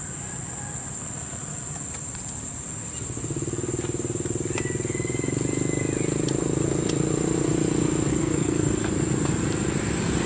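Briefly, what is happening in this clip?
Outdoor ambience.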